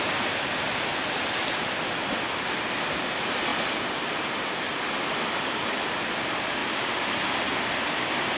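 Steady, unbroken rush of sea surf washing against coastal rocks.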